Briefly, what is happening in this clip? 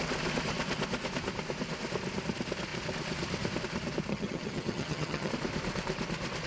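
Helicopter rotor chop, a steady rapid beat of the blades, as the helicopter works over the trees with a long-line load.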